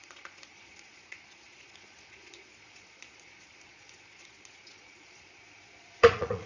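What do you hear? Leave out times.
Wire whisk stirring thick batter in a plastic dish as liquid is poured in: faint soft clicks and wet stirring.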